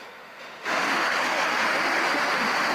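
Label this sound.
stream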